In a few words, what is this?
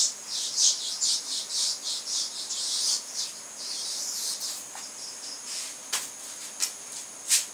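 whiteboard eraser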